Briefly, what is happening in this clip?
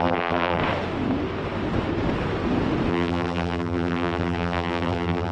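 Wind rushing and buffeting over a camera's built-in microphone on a moving motorcycle.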